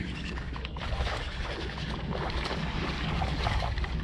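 Water sloshing and washing against a fishing kayak's hull over a steady low rumble of wind on the microphone; the wash grows fuller about a second in.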